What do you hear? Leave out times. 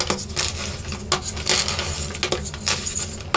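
Blocks of fresh gym chalk crushed and crumbled between fingers: a dense, irregular run of dry crunches and crackles as the blocks break and the powder crumbles.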